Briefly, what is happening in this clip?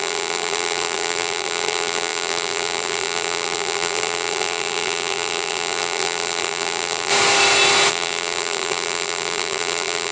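Plunge router running with its bit cutting a bow-tie inlay recess in wood: a steady whine whose tone shifts with the load.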